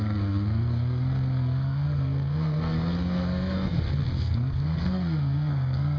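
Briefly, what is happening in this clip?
Lifted pickup truck's engine working hard under load as it climbs a muddy slope on large mud tires.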